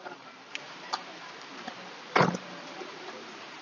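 Scattered sharp clicks and clinks of spoons and tableware at a meal table, with one louder knock about two and a half seconds in.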